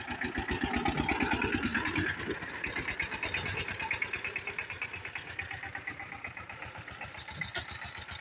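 Single-cylinder diesel engine of a two-wheel power tiller running at a steady chug under way, a little quieter in the second half.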